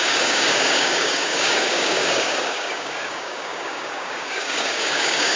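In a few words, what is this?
ocean waves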